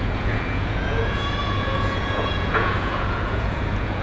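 Steady hypermarket background noise with a constant low hum, faint thin whining tones drifting in over the middle, and a single click a little before three seconds in.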